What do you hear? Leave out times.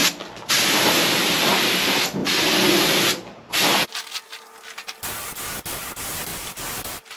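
Compressed-air cup spray gun spraying clear coat onto a wooden beam.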